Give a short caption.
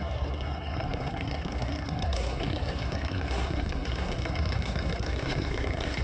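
1939 Fordson Model N tractor's four-cylinder engine running steadily under load as it pulls a trailed plough.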